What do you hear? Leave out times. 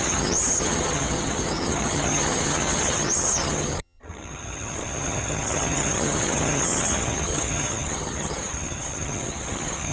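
Whitewater rapids rushing and churning around a kayak.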